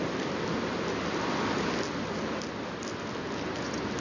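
Steady rushing hiss of rain and water, with faint drop ticks here and there, as a large bulk freighter's hull pushes through the river close by.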